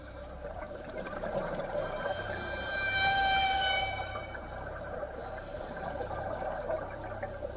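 Underwater ambience from the dive footage: a steady low rumble and watery hiss. A set of steady tones swells up about one and a half seconds in and fades away by the middle.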